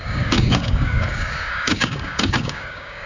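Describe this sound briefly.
Paslode cordless gas-powered framing nailer firing nails into framing lumber: about a dozen sharp shots, several in quick pairs.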